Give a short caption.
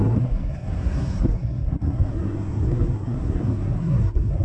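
Small open motorboat running at steady speed: a low, even engine drone mixed with wind on the microphone and water rushing past the hull. The sound jumps abruptly a few times.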